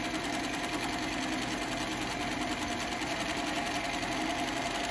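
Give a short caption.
Consew 227R-2 single-needle walking-foot cylinder-bed industrial sewing machine stitching steadily through heavy vinyl backed with thick foam. The needle and feed clatter in a fast, even rhythm over a steady motor hum, without a break.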